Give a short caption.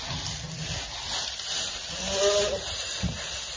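Dry straw rustling in swells as a pitchfork lifts and shakes out loose straw bedding.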